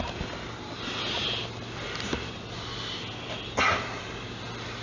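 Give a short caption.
A man's heavy breathing under effort during banded lying leg curls: breathy exhales.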